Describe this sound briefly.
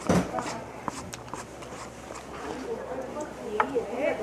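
Indistinct speech.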